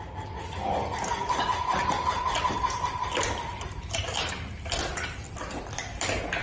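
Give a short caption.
White tiger chewing raw meat.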